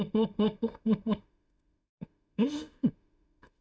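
A person's voice in a fast run of short pitched bursts for about the first second and a half. After a pause there is a click, then one longer drawn-out vocal sound near three seconds in.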